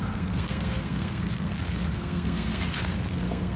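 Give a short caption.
Radish leaves rustling and soil crumbling as radishes are pulled up by hand from a garden bed, with a bird calling in the background.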